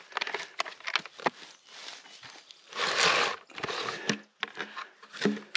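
Irregular knocks, clicks and scrapes of close handling, with a short rush of noise about three seconds in.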